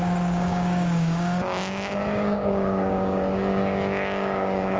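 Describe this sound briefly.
Drift car's engine revving hard, its pitch swinging up and down as the throttle is worked through the slides.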